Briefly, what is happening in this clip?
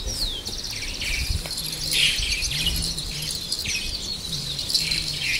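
Birds chirping and calling in a busy chorus of short chirps.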